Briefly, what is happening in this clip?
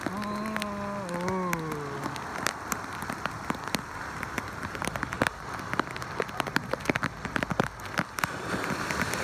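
Heavy tropical rain pelting the sea and a small open boat: a steady hiss of rain with many sharp drop ticks.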